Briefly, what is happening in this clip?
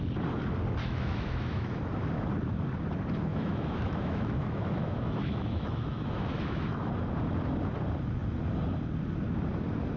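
Honda CRF230F's single-cylinder four-stroke engine running while riding.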